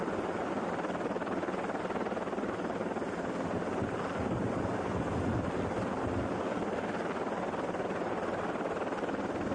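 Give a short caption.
Small helicopter running on a ship's helideck: a steady, loud noise of engine and rotor.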